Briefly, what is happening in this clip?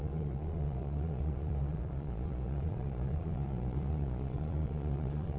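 Car cabin noise at highway speed: a steady low rumble of tyres and engine.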